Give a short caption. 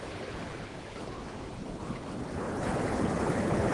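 Ocean waves surging and receding.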